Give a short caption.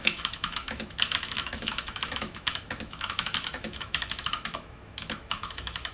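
Lofree Retro DOT mechanical keyboard with round typewriter-style keycaps being typed on in fast runs of key clicks, a light, solid sound that is not too noisy.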